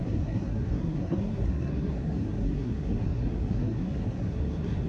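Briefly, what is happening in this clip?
Steady cabin noise inside an Airbus A320 airliner in descent: the even rush of airflow and jet engine hum, heavy in the low end.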